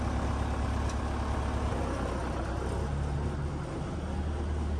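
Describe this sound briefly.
Massey Ferguson 65 tractor's four-cylinder engine started: a few light knocks as the driver climbs on.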